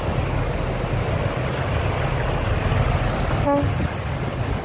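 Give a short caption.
Steady low rumble of a lake boat under way, with water rushing along the hull and wind buffeting the microphone.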